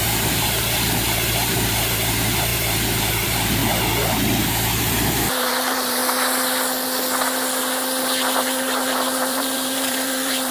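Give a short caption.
Pressure washer running steadily, a constant pump hum under the hiss of the high-pressure water spray.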